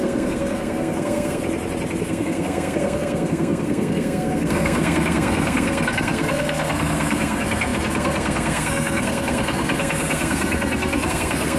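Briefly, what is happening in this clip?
Small fishing boat's engine running steadily with a fast, even knocking beat.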